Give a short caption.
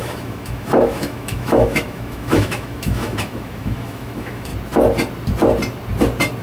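Chinese cleaver slicing rehydrated squid on a cutting board.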